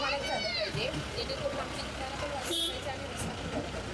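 Street traffic: a steady low rumble of passing road vehicles, with a short high tone about three seconds in, under nearby voices.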